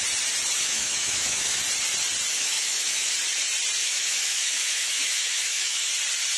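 Loud steady hiss, with a low rumble under it that fades out about two seconds in.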